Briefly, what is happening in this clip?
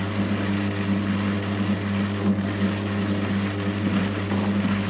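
Electric drum carder's motor running steadily, a constant low hum, while wool is fed onto the drum.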